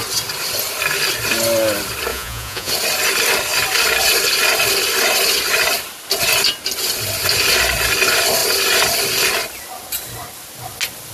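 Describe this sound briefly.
Cocoa beans being stirred with a wooden stick in an iron pot as they roast, rattling and scraping.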